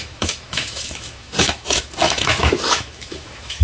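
A deck of oracle cards being shuffled by hand: soft, irregular flicks and rustles of card stock, with a dull thump near the end.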